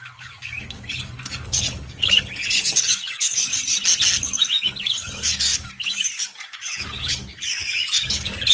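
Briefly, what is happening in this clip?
Budgerigars chattering and squawking, many birds at once, in a continuous dense chatter of high chirps.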